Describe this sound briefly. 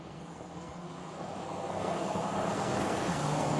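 Rally cars at full throttle on a gravel stage. The engines rev high and drop in steps through gear changes as each car passes.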